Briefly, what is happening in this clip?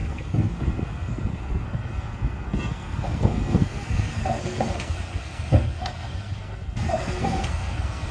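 Diesel engine of heavy earthmoving machinery running, with irregular metallic clanks and knocks.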